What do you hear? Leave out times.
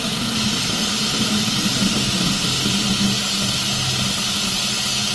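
Gas brazing torch hissing steadily while silver-brazing a knife puncture in a refrigerator's freezer plate to seal the leak.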